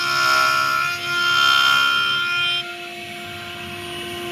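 STYLECNC STM1325-R1 CNC router's spindle running with a steady high whine over the rasp of its cutter carving a rotating wooden blank on the 4-axis rotary. About three seconds in, the sound drops suddenly, then slowly builds again.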